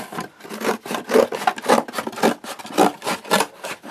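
Scissors cutting through a cardboard box, a rasping crunch with each snip, about three snips a second.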